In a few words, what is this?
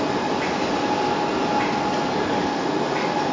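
machinery noise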